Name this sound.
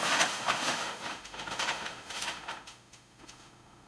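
plastic bag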